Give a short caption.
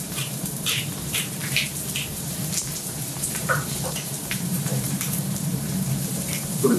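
Fish and mushrooms sizzling on a steel teppanyaki griddle, over a steady low hum. A metal spatula and tongs click and scrape against the plate again and again.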